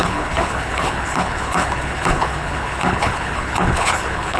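Kitchen knife slicing garlic cloves on a cutting board, each cut ending in a sharp tap of the blade on the board, about two to three cuts a second at an uneven pace.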